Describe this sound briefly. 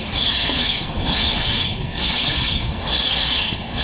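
InterCity 225 electric express (Mark 4 coaches with a Class 91 locomotive) passing at speed.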